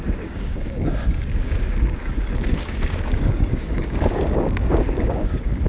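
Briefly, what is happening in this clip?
Wind buffeting the microphone over the rumble and clatter of a mountain bike ridden on a dirt trail, with frequent short knocks from the bike and tyres.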